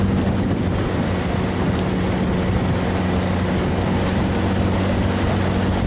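Motorboat engine running at an even, steady drone, over the continuous rush of water along the hull and wind.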